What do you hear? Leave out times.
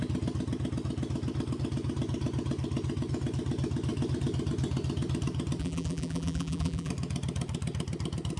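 2012 Victory High Ball's Freedom 106 V-twin engine idling steadily, a dense, even run of exhaust pulses.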